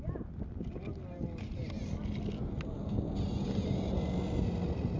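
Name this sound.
toy train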